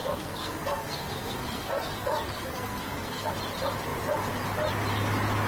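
A dog barking repeatedly, about nine short barks at an uneven pace. A low hum grows near the end.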